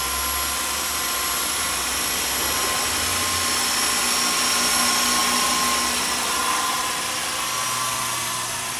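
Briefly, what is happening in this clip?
Walkera Lama 400 coaxial electric RC helicopter in flight: a steady high whine from its electric motors over the whir of its two stacked rotors.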